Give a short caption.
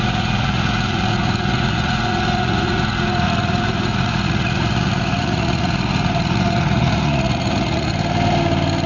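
Small engine of a TerraTrac Wildcat tracked ATV running steadily.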